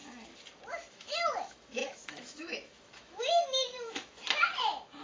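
A toddler's high-pitched voice in short wordless calls or babble, with louder bursts about one and a half, three and a half and four and a half seconds in.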